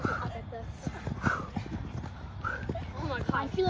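Footfalls of several players landing on artificial turf during lateral skater hops: an irregular series of short thuds and scuffs.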